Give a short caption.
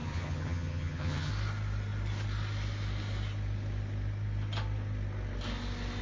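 Hydraulic excavator's diesel engine running steadily while it digs.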